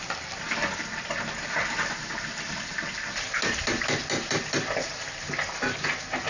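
Food frying in a pan with a steady sizzle. About halfway through comes a quick run of metal utensil clicks and scrapes against the pan, about five a second, then a few scattered ones.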